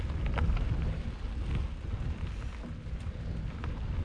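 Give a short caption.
Wind buffeting the microphone over the rumble of a mountain bike rolling along a dirt trail, with scattered clicks and rattles.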